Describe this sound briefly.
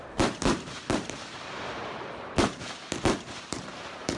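Fireworks going off.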